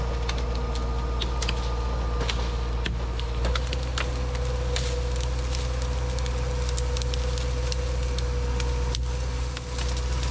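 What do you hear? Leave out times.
LKT 81 Turbo skidder's turbo diesel engine running steadily under load as its winch hauls a felled beech log in on the cable, with a steady whine over the engine and scattered cracks and snaps of branches and brush as the log drags along the ground.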